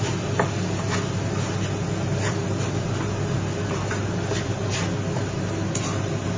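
A spatula stirring macaroni in a deep non-stick pan, with scattered scrapes and taps against the pan, over a steady low hum.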